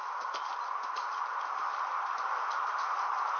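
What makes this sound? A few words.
horse hooves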